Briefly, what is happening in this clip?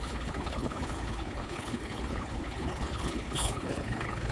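Diesel engines of a backhoe loader and tractors running steadily.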